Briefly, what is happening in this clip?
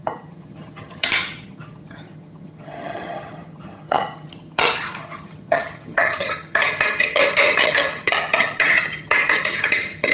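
A utensil knocking and scraping against a mixing bowl while pancake batter is stirred.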